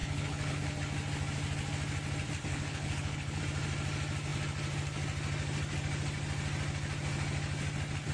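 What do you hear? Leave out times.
Large vertical sawmill bandsaw running steadily while its blade rips lengthwise through a log.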